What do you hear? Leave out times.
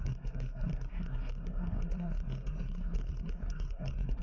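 Wind buffeting the microphone of a camera riding along on a bicycle: a steady low rumble. Faint voices sit behind it.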